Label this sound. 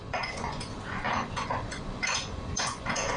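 utensil in pot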